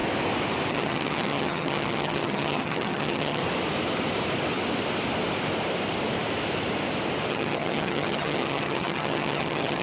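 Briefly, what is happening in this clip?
Shallow river water rushing and splashing over rocks in white-water rapids, a steady, even rush.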